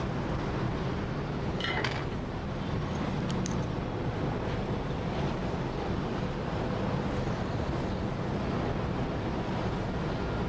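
Steady loud whooshing noise with a low hum under it, and a few light clicks about one and a half and three seconds in.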